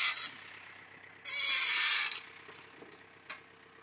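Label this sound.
hay rake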